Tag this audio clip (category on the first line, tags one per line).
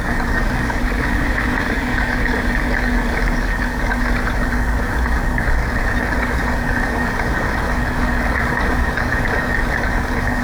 Soundscapes > Nature
alice-holt-forest
Dendrophone
modified-soundscape
nature
weather-data